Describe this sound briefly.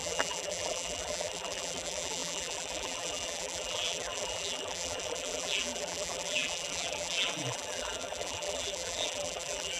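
Wild outdoor ambience: scattered short bird chirps over a steady hiss.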